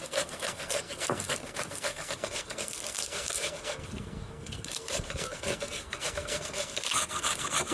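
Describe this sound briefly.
An onion grated on a metal box grater in quick, repeated strokes.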